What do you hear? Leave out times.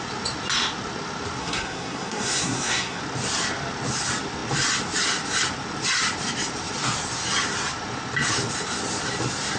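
Slotted spatula scraping and stirring in a non-stick frying pan in short strokes, over the steady hum of a kitchen extractor fan.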